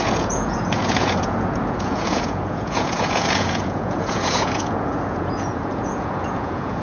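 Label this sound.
chicken pecking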